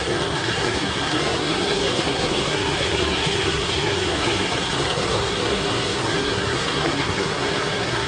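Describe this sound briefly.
2002 Sea-Doo GTX DI's Rotax two-stroke twin with direct fuel injection idling steadily, heard close up with the engine compartment open.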